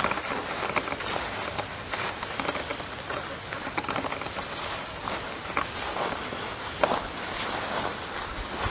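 Footsteps on dry grass, an irregular rustling of steps and clothing, with one sharper tick about six and a half seconds in.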